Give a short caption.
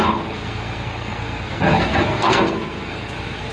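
Tractor-drawn tipping trolley unloading sand: the engine running steadily under the hiss of sand pouring out from under the tailgate.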